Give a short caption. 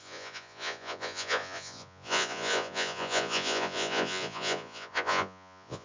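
Quarter-inch socket ratchet clicking in quick runs with pauses between, as the screws holding the instrument cluster in the dash are turned out.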